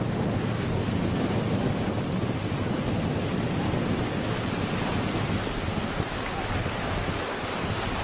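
Wind buffeting the microphone over small waves breaking along a sandy beach, a steady rushing noise.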